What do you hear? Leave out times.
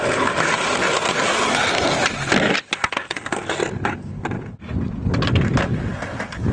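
Skateboard wheels rolling on concrete, with repeated sharp clacks of the board being popped, landing and knocking against the ground, and a few sudden short gaps.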